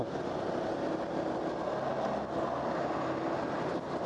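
Motorcycle riding in traffic: a steady engine drone over road and wind noise.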